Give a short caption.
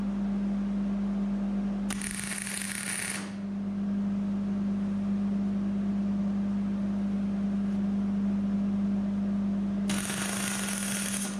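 MIG welding arc laying tack welds on a steel tube frame.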